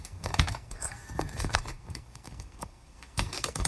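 Light clicks and taps from a smartphone being handled and repositioned close to its own microphone, with a quick run of clicks near the end.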